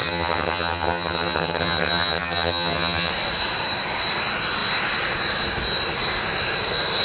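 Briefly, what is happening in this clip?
Jet aircraft engines running with a steady roar and a high whine.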